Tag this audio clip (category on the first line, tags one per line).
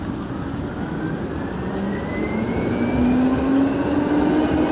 Sound effects > Vehicles
city
Tram
urban